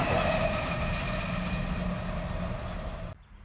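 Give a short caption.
Train running close by with a steady low rumble.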